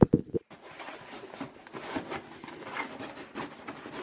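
Fabric storage boxes being handled and fitted into a dresser drawer: a few sharp knocks at the start, then steady rustling and scraping with small taps.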